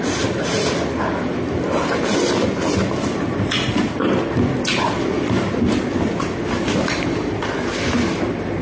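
Close-up eating sounds: fingers pulling at saucy pork and rice, then a run of sharp, wet clicks and smacks from the mouth while chewing, about halfway through.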